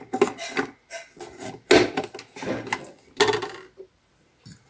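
Hard plastic parts of a Moulinex electric vegetable grater clicking and knocking as they are fitted together, with one loud snap about one and a half seconds in. The clicking stops about three and a half seconds in.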